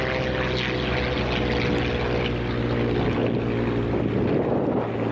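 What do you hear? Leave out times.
A formation of nine de Havilland Tiger Moth biplanes flying past, their four-cylinder Gipsy Major engines running together.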